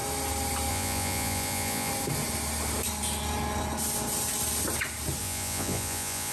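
Industrial plastics machinery running: a steady hum with a few short hisses of air and knocks.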